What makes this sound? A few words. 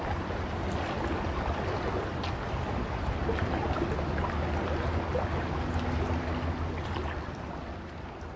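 water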